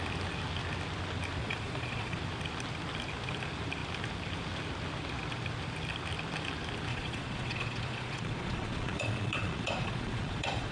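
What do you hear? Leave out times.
Espresso from a Flair 58 manual lever espresso maker running in a thin stream from a bottomless portafilter into a glass cup.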